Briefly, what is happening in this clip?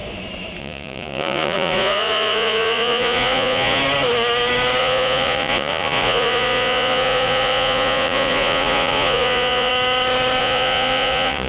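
Pro Mazda open-wheel race car engine heard onboard at full throttle. Its pitch climbs through each gear and drops sharply at each upshift. It goes quieter several times as the driver lifts and brakes for corners.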